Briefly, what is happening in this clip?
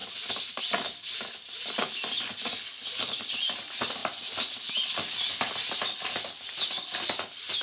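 Small hobby servo motors driving a 3D-printed, finger-like crawling robot, its plastic parts clicking and scraping on a wooden floor as it crawls: a continuous, rapid, irregular clatter of small clicks.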